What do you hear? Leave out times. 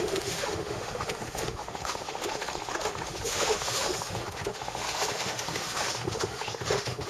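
Water splashing and slapping against the hull of a Miracle sailing dinghy under way in choppy water, with wind on the microphone and irregular crackles throughout.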